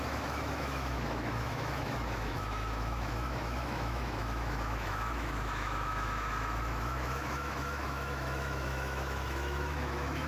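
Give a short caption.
Hino truck's diesel engine running with a steady low rumble as the truck pulls away slowly.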